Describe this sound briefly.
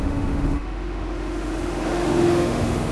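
V8 engine of a Chevrolet Chevelle muscle car running steadily.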